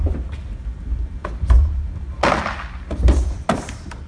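Tae Kwon Do strikes smacking into a handheld target pad: a run of about six sharp hits with uneven gaps, the loudest about halfway through.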